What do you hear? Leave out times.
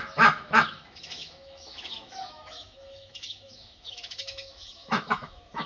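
Garden birds chirping over and over in short high notes, with a few longer, lower calls from a larger bird.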